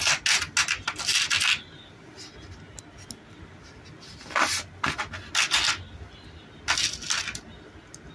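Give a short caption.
Plastic Lego bricks and plates clicking and rattling as they are handled and pressed together, in scattered bursts of short clicks separated by pauses.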